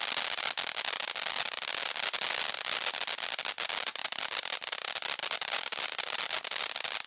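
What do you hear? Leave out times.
Ground fountain firework burning: a loud steady hiss of spraying sparks, thick with fast crackling.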